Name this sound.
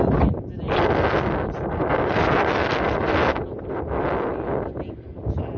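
wind noise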